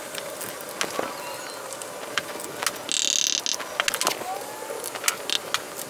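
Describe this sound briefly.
Forged pistons on their rods being fitted into a Mazda BP engine block's bores through a piston ring compressor and tapped down with a hammer handle: scattered light metallic taps and clicks.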